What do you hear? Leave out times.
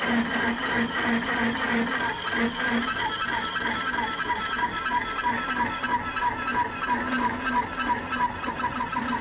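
Horizontal milling machine running, its disc-shaped milling cutter cutting steel under a stream of cutting oil: a steady whine with a fast warble.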